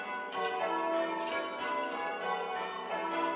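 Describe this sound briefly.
A ring of six church bells being rung in changes, with the tenor at about 13 cwt sounding E and the back five cast by Joseph Hatch in 1605. They are heard from the ringing chamber beneath the bells. The strokes follow one another in a steady, continuous run.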